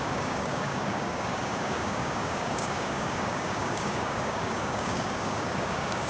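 Steady rushing of a river's flowing water, even and unbroken, with a few faint small ticks.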